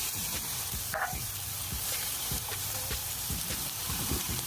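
Thin beef bottom round steaks sizzling steadily on a hot indoor grill plate as they are turned over with tongs. There is one short knock about a second in.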